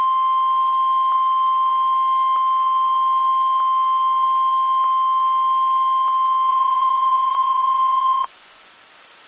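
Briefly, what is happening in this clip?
NOAA Weather Radio EAS/SAME header for a Required Weekly Test.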